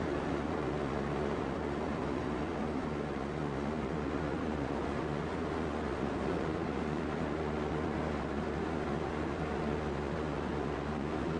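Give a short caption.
Steady, even rumble and hum of a large car ferry's machinery heard on its upper deck, running without change as the ship berths.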